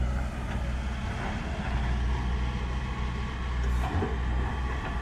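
Volvo EC210D crawler excavator's diesel engine running steadily under load as the bucket digs into sticky clay, with a faint knock about four seconds in.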